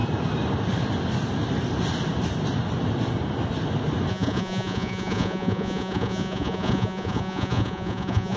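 A GBRf freight train of covered wagons passes through the station: a steady, loud rumble and clatter of wagon wheels on the rails with recurring clicks, echoing off the enclosed platform.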